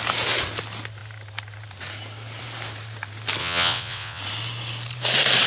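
Rustling and crunching of dry leaves and twigs in a few short bursts, as of someone moving on the forest floor, over a faint steady low hum.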